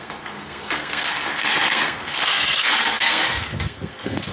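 Manual lathe at work on metal: a hissing, scraping cutting noise that builds about half a second in and is loudest in the middle, then a few low knocks near the end.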